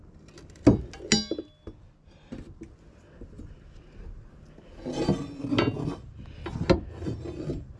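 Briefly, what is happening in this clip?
Steel pry bar knocking and scraping against deck boards and joists.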